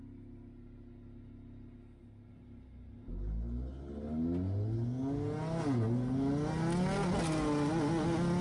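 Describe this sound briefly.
Tuned Audi RS3's turbocharged 2.5-litre five-cylinder, heard from the cabin.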